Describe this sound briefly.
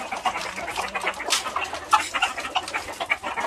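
Gamecocks clucking and calling in their pens, with frequent sharp clicks and knocks throughout.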